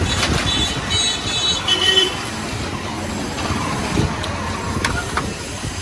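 Busy street traffic noise, with a brief high horn-like honk about a second in and a sharp click about five seconds in.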